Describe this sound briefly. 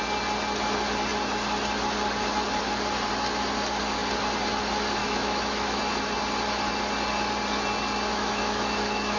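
Hensley Super Auger bulk feed trailer unloading, its augers and truck drive running: a steady mechanical hum with a constant low tone that does not change.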